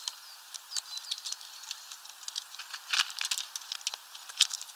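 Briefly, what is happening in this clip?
European starlings at a seed feeder: irregular sharp taps of beaks pecking seed on the plastic tray.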